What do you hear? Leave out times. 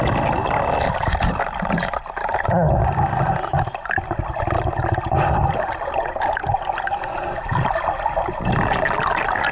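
Muffled underwater river noise heard through a GoPro's waterproof dive housing: continuous gurgling water movement, with several dull knocks.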